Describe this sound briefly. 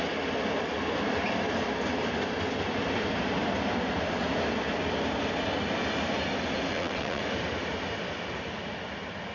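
Long freight train of open gondola wagons rolling past at close range: a steady rumble and clatter of wheels on the rails.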